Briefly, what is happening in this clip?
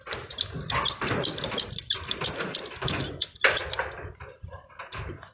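Hand work on a water pump's PVC pipe fittings: irregular scraping and knocking.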